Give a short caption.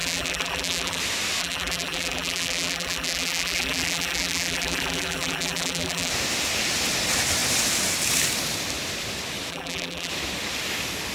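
Sea surf breaking and washing up the shore.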